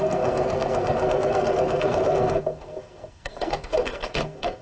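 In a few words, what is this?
sewing machine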